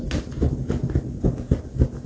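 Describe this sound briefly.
Towel rubbed briskly over a face and head to dry it: a rapid, uneven run of soft, low rubbing thuds.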